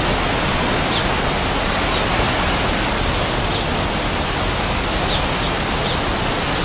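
Steady outdoor hiss of open bush ambience, with a few faint, short, high bird chirps scattered through it. There are some slightly louder rustling gusts in the first couple of seconds.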